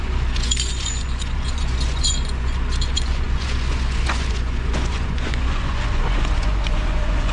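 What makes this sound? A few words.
skidder engine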